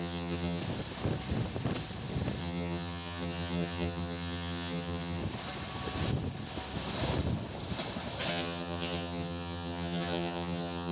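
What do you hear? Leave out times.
Howrah–Malda Town Intercity Express passenger train running, a steady rumble of wheels on rails with rushing air and scattered knocks.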